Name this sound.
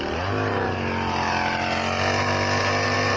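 chainsaw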